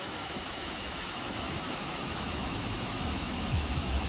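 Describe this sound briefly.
Waterfall: water rushing and splashing down over rocks, a steady, loud rush.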